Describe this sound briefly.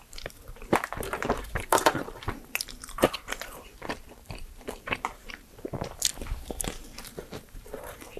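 Close-miked biting and chewing of a flaky croissant-dough cream pastry (pain à la crème), with crisp crackles of the layered crust throughout.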